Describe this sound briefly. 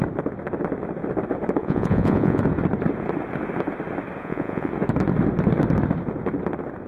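Aerial fireworks display: shells bursting one after another in a near-continuous barrage of booms and crackles, easing in a couple of brief lulls.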